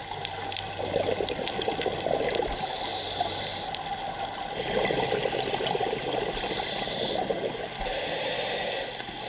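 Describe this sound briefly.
Scuba diver breathing through a regulator underwater: a hiss on each inhale.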